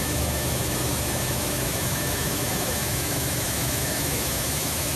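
Steady running noise of an LDPE film recycling pelletizing line: an even machine hum with hiss and a faint high whine.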